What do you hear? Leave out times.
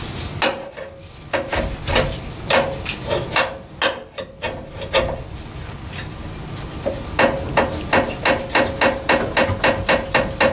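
Sharp metallic knocks from hand tools working the old exhaust pipe off its rubber hangers. A few scattered knocks come first.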